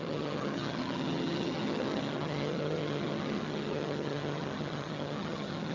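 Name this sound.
road traffic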